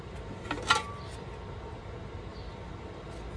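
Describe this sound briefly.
Irregular clicks, taps and knocks of metal parts being handled and adjusted on a table saw's aluminium table, coming in short clusters.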